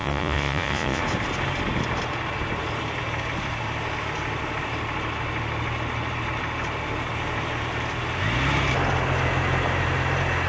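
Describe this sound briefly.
Jeep TJ driving, heard from under the front axle: the engine and drivetrain run under a steady rush of tyre and road noise.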